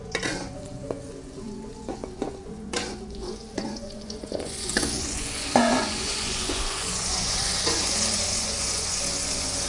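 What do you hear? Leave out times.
Sliced chilies, shallots and garlic stir-frying in hot oil in a steel wok.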